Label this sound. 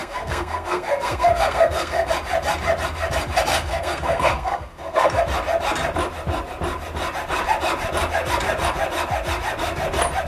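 hacksaw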